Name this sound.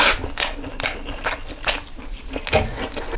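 noodle slurping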